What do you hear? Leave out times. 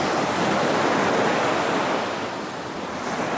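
Small waves breaking and washing up a sandy beach.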